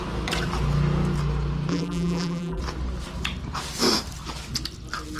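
Close-up mouth sounds of a man eating raw vegetables and rice: chewing, lip smacks and small clicks of the spoon, over a low steady hum in the first half. One louder, short hissing noise about three and a half seconds in.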